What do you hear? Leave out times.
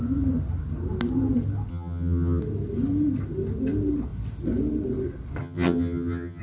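Andaluz pigeons cooing.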